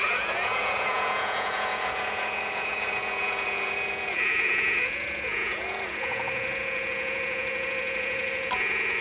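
Hydraulic pump and valves of an RC4WD Earth Digger 4200XL 1/12-scale hydraulic excavator whining steadily, the pitch dipping and rising in short arcs as the boom, arm and bucket are worked. A single sharp click comes about nine seconds in.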